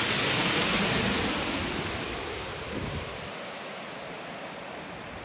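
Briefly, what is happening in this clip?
Twin-engine widebody jet airliner passing low overhead on landing approach.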